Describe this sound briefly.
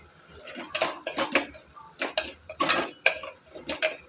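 Wooden spoon stirring a thick masala in a clay cooking pot.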